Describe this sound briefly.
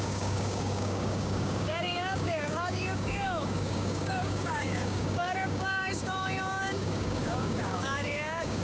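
Jump plane's engine and cabin noise heard from inside the cabin in flight.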